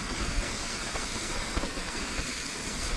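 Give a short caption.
Mountain bike riding down a dirt trail: tyres rumbling over dirt and rock and the bike rattling, with wind buffeting the action camera's microphone.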